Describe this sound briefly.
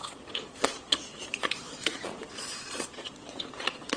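Close-miked chewing and biting mouth sounds of a person eating curry: many short wet clicks and smacks.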